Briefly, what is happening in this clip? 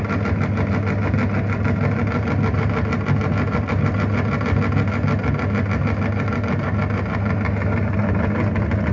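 Motor-driven meat grinder running steadily with a constant hum while it pushes soft, melted ice cream through its cutting plate.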